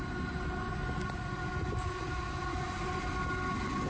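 Aurizon coal train's diesel locomotives approaching, the engines' low rumble slowly growing louder, with the horn held as a long steady chord of several notes over it.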